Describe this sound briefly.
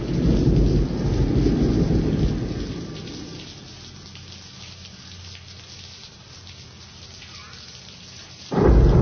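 Recorded thunderstorm: rain falling steadily.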